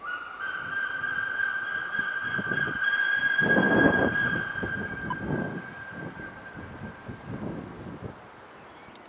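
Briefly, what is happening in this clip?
Steam locomotive whistle on the 241P17 giving two blasts, each several notes sounding together.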